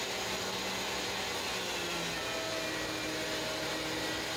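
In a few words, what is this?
thickness planer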